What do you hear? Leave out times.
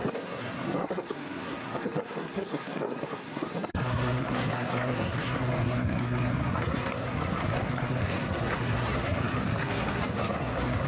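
Heavy diesel engine of earthmoving machinery running steadily under load.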